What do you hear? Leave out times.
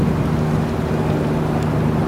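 A boat engine running with a steady low drone.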